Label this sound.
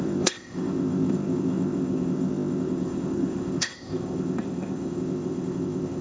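hammer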